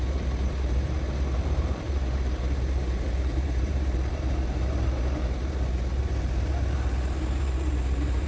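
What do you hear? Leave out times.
Heavy truck engine rumbling steadily.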